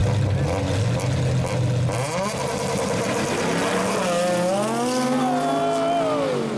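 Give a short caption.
Turbocharged four-cylinder engine of a Mitsubishi Lancer Evolution held at a steady low drone on the drag-strip start line.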